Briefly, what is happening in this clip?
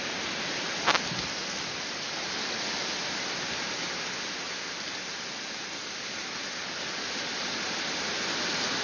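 Heavy rain pouring steadily, an even dense hiss.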